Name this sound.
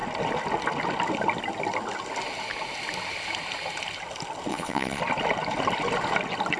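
scuba regulator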